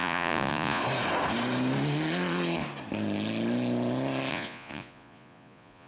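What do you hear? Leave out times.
Rally car engines at hard throttle on a snowy gravel stage, pitch climbing and dropping with gear changes.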